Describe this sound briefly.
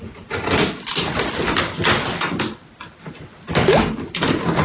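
Cardboard box being cut open and unpacked: the tape slit, flaps pulled back, cardboard rubbing and flexing, and plastic baby-bath parts scraping and knocking as they are lifted out, with several sharp knocks among the handling noise.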